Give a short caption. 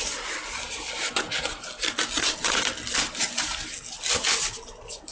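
Corrugated cardboard shipping box being torn open along its perforated tear strip and flaps: repeated ripping and rustling of cardboard.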